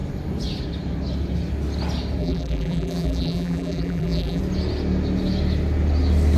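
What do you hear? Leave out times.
Outdoor ambience.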